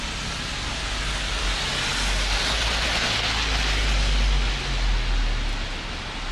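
A car passing on a wet street: tyre hiss and a low engine rumble swell over a couple of seconds, peak mid-way, then fade.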